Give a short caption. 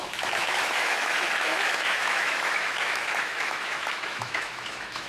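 Audience applauding.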